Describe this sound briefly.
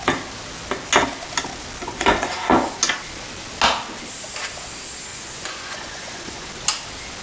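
Metal spoon clinking and scraping against a mixing bowl and a metal mini-muffin tin while brownie batter is spooned into the cups.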